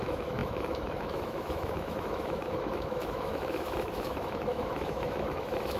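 Outdoor wind buffeting a handheld camera's microphone: a steady, uneven low rumble with a few faint ticks.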